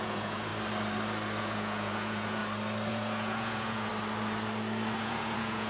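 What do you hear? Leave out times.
Off-road 4x4 engines working hard under load during a rope tow out of a river.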